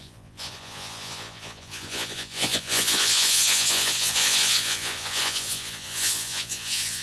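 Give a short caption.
Dry floral foam dusted with gym chalk and baby powder being squeezed and crumbled by hand: gritty crunching and crackling that comes in uneven bouts, with quieter gaps between.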